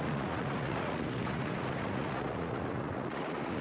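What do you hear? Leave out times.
Battle sound on an old newsreel track.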